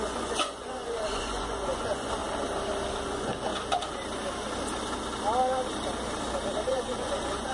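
Diesel engine of a Komatsu WB93R backhoe loader running while its bucket digs muck out of a canal, with a steady whine that fades out about two and a half seconds in. People talk in the background.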